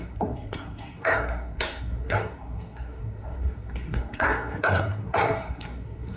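A handheld masher knocking against the bottom of a stainless steel bowl while crushing roasted tomatoes. The knocks come irregularly, roughly twice a second, each with a short metallic ring, and the hardest strikes fall around four to five and a half seconds in.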